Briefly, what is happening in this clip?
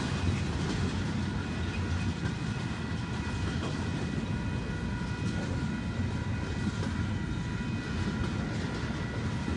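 Double-stack intermodal well cars of a freight train rolling past close by: a steady rumble of steel wheels on rail with a rapid clickety-clack of wheels over the track.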